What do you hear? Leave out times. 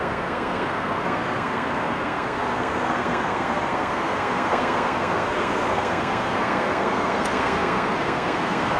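Steady city traffic noise: an even rumble and hiss with no breaks. A single sharp click comes late on.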